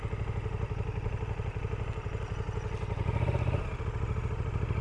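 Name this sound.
motorcycle engine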